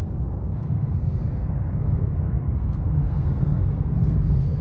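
Low, steady rumble of outdoor background noise with no distinct events, growing a little louder toward the end.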